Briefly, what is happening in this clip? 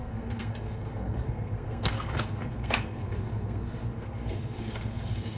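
A few light clicks and taps as a wooden stick prods and turns sausages on the hot plate of an electric contact grill, over a steady low hum.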